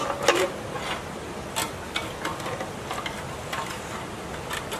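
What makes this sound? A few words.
metal tool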